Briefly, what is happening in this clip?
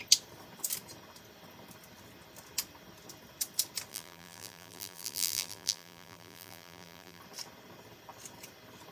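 Raw shrimp being peeled by hand over a stainless-steel mesh strainer in a sink: scattered sharp clicks and small wet sounds as the shells come off.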